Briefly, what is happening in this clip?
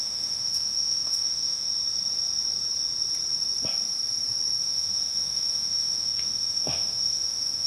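Crickets and other night insects trilling in one steady, continuous high-pitched tone.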